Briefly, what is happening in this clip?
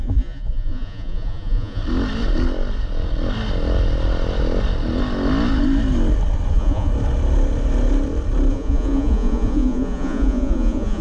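Dirt bike engine running as the bike is ridden, its pitch rising and falling with the throttle, over a steady low rumble.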